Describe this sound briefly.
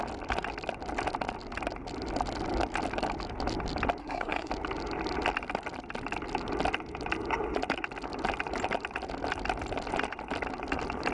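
Trek Roscoe 7 hardtail mountain bike ridden over a rough dirt trail: steady rattle and clatter of the bike and its wide tyres over dirt, stones and bumps, over a low rumble of wind.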